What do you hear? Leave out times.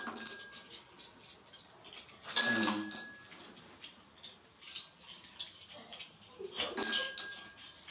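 Metal spoons clinking and tapping against ceramic bowls: a series of sharp clinks with short ringing.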